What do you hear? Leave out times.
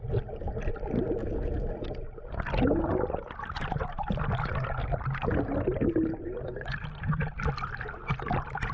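Sea water heard through a camera held underwater in shallow surf: a muffled, continuous gurgling and rushing, with bubbling sounds that rise and fall in pitch several times.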